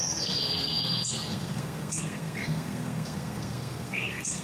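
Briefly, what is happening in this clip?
Birds chirping with short, high calls and a buzzy trill.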